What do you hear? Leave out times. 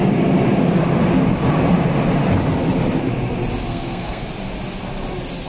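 Tokyu electric commuter train running at the station platform: a steady loud rumble of wheels and traction motors.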